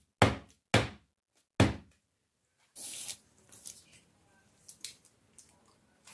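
Metal springform cake pan filled with batter knocked down on a wooden table three times in quick succession, sharp knocks to settle the batter, followed by a short rustle and a few light knocks as the pan is handled.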